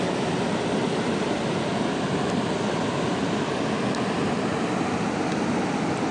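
The flooded Missouri River rushing through a stretch of whitewater, a steady rush of water noise.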